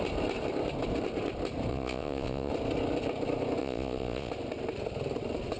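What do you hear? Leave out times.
Dirt bike engine running as the bike rides down a rocky track, with continuous rattling and clatter from the bike over the stones.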